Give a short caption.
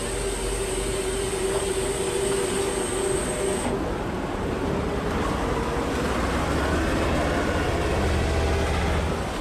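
Diesel engines of M3 amphibious rig vehicles running under load, with steady engine tones and several abrupt changes in sound.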